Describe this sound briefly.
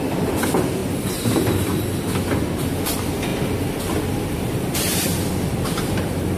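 Automatic toilet paper and kitchen towel paper production line running.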